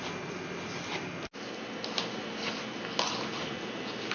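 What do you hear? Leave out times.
A hand squeezing and mixing a soft mash of chopped boiled macaroni, grated cheese and semolina sauce in a plastic bowl. It gives faint squishing with scattered light taps, over a steady background hum.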